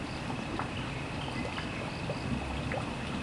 TaoMi Li., 青蛙阿婆的家 Puli Township - In the morning
Bird calls, Crowing sounds, The sound of water streams, Sound of insects
Zoom H2n MS+XY